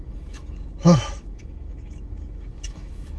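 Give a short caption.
Eating sounds.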